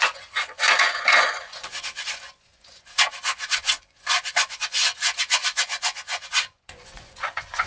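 Rusty, dirt-caked 1960s Structo pressed-steel toy dump truck handled and turned over in gloved hands: dry scraping and rubbing of rusted metal and grit. It comes in bursts, with a short pause about two and a half seconds in, then a quick run of short rubbing strokes.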